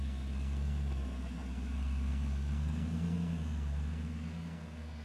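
A large engine idling with a deep, steady rumble, fading somewhat near the end.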